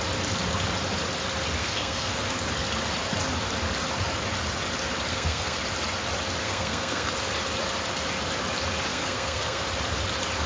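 Steady rushing noise like running water, with a faint steady hum underneath and a few soft ticks.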